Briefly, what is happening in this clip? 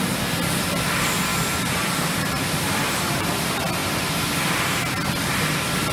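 Steady rushing background noise of a factory hall.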